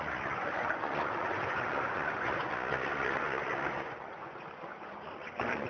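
A fire engine's motor running close by, heard as a steady rushing noise that eases off about three and a half seconds in.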